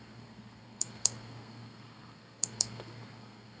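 Computer mouse button clicks: two quick pairs of sharp clicks, the first about a second in and the second about a second and a half later, as options are picked in a filter list.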